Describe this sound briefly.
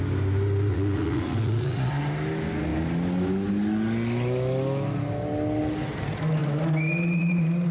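Rally cars driven hard, one after another. First the Audi Sport Quattro S1's turbocharged five-cylinder climbs steeply through the revs and holds high rpm, with two short high chirps.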